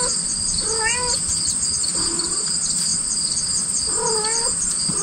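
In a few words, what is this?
kitten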